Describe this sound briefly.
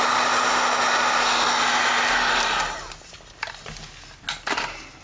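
Electric heat gun blowing a steady stream of hot air with a constant low motor hum, heating a small steel nut.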